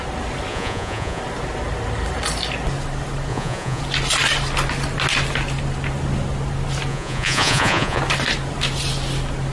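Scattered rustles and small clicks of things being handled in a small room, over a low steady hum that starts about two and a half seconds in.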